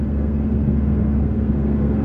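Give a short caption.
Airbus A319 cabin noise during the climb: the jet engines and airflow make a steady, loud drone, a constant hum over a low rumble, heard from inside the cabin beside the wing.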